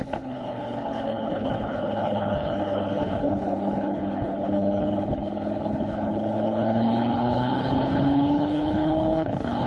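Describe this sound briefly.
Audi RS3 Stage 2's turbocharged 2.5-litre five-cylinder exhaust.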